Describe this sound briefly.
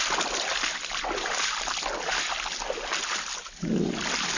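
Hiker's boots sloshing and splashing through standing water on a flooded trail, step after step.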